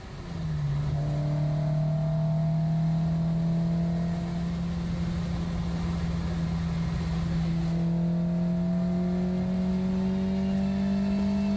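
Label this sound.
car engine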